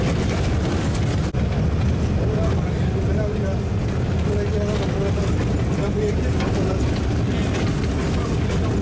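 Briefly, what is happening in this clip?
Steady low rumble inside a coach driving on a gravel road: engine and tyre noise from the unpaved surface fill the cabin, with faint passenger voices in the background.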